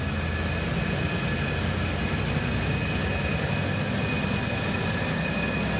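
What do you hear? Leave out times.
CSX diesel switcher locomotive running steadily as it hauls a train of trailers on flatcars, a continuous engine drone.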